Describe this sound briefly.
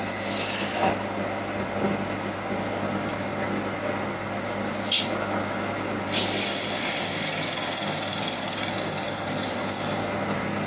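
Hand-held turning chisel scraping and cutting a spinning wooden workpiece on a lathe in irregular strokes.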